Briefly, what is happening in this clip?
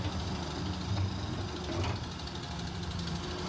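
Diesel engine of a Daewoo/Doosan wheeled excavator running under load as it digs, swelling and pulsing as the hydraulics work, with scattered knocks and scrapes from the bucket biting into and dragging through dry soil.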